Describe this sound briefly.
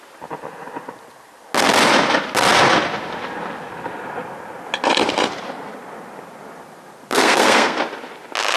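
Aerial fireworks going off in a display.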